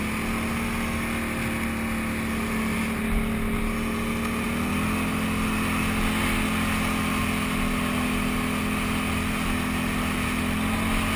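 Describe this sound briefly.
Can-Am Renegade 800 ATV's V-twin engine running under way on a trail.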